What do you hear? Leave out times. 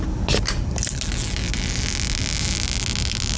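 Handling noise from unboxing a smartphone: scattered light clicks and taps, with a soft rustle, as the phone is lifted from its cardboard box tray and turned over in the hands.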